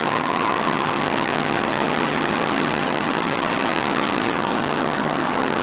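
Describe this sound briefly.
Blast furnace cast house during tapping: a loud, steady rushing noise as hot metal and flame jet from the tap hole.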